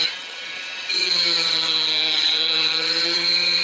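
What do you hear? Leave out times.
Small corded rotary tool with a diamond tip grinding into a drinking glass: a steady high-pitched whine.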